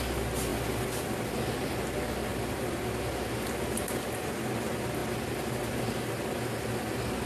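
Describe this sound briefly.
Creamy carbonara sauce simmering in a metal frying pan as it is stirred slowly with a spatula while an egg-yolk and milk mixture is poured in, a steady squishing, liquid sound over a low hum. A few faint clicks of the utensil against the pan.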